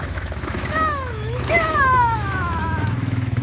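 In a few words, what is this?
motorcycle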